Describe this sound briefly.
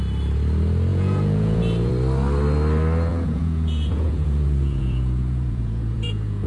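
QJ Motor SRK 400's parallel-twin engine and exhaust under way.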